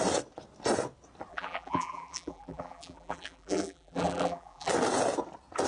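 Thin noodles being slurped from a bowl of soup in long drawn sucks: two near the start and two more about four to five seconds in, with chewing and wet mouth sounds between them.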